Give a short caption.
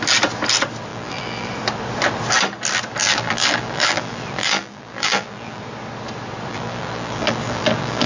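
Sharp plastic clicks and snaps from the upper fan shroud of a pickup's radiator being worked into place by hand: a few single clicks.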